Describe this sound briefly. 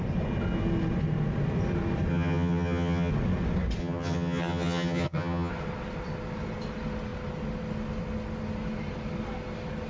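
Tram running along the rails with a steady low rumble and some clatter from the track.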